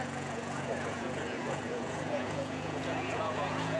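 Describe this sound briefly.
Dodge Ram's diesel engine under full load pulling a sled.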